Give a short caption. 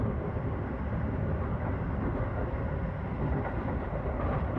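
Keio 5000 series electric train running, heard from inside the car with the phone against the window: a steady rumble of wheels on rail.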